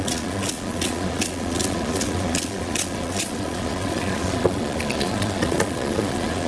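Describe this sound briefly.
Hand pepper mill twisted over a frying pan.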